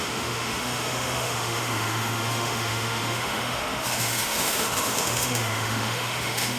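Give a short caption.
Upright vacuum cleaner running steadily on a thick shag rug, its motor whine dipping briefly now and then as it is pushed.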